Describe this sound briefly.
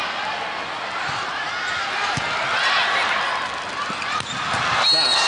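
Volleyball being struck in play over steady arena crowd noise.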